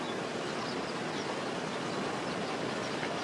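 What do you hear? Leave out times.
Steady outdoor noise of wind and ocean surf.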